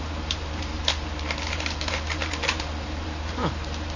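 Scattered light plastic clicks from an Air Warriors Walking Dead toy foam-dart shotgun being worked by hand while trying to cock it, over a steady low hum.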